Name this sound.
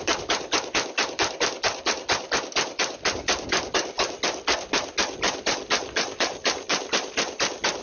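rifle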